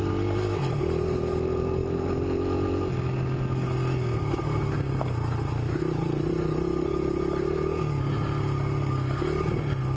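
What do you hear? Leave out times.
Honda 100cc trail bike's single-cylinder four-stroke engine running under load.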